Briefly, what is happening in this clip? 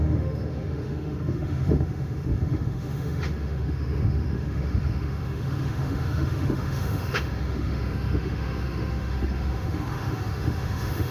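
Mercedes-Benz 1620 truck's six-cylinder diesel engine running on the road, heard from inside the cab with a steady low rumble.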